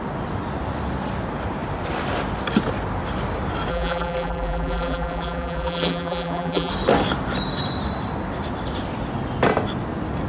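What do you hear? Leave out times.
A few scattered, separate sharp wooden knocks over a faint steady background.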